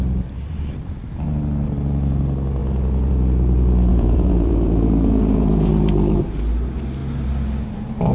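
Truck on a nearby road running on its engine brakes: a loud, deep engine drone made of several steady tones. It swells about a second in with its pitch easing slowly down, drops away briefly about two-thirds through, and surges back near the end.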